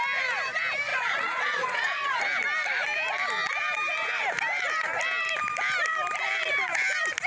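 Sideline crowd of football spectators yelling and cheering, many voices overlapping loudly and continuously, urging on a ball carrier during a touchdown run.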